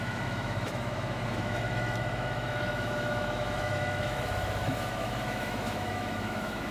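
A sailboat's inboard engine running steadily under way, an even low hum with a few faint steady whines above it.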